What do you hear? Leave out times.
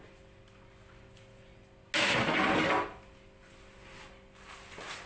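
A scored sheet of clear 5 mm float glass snapping along its cut line as it is pressed down over a wooden batten laid beneath the score.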